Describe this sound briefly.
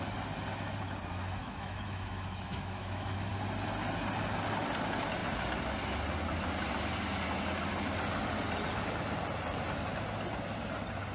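Diesel engines of heavy earthmoving machinery, a bulldozer and dump trucks, running steadily with a strong low engine hum.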